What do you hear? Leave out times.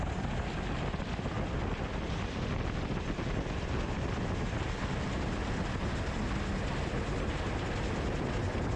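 Sodi racing kart at speed, its engine running hard under a dense rush of wind and road noise, with the engine note faintly shifting up and down in pitch.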